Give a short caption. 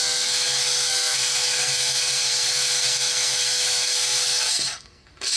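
Electric drill running steadily at full speed, boring a hole through a switch-holder part.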